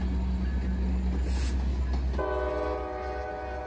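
Diesel freight train running close by with a deep engine rumble. About two and a half seconds in, a locomotive air horn starts a steady multi-note chord and holds it.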